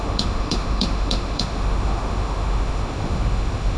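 A tent peg being driven into the ground: five sharp, evenly spaced taps, about three a second, in the first half, then they stop.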